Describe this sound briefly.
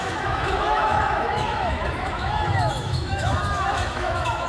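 Gym crowd noise at a basketball game: spectators calling out and cheering over the thump of a dribbled basketball.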